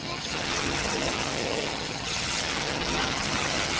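Small waves breaking and washing up on a sandy shore, a steady hiss of surf, with wind on the microphone.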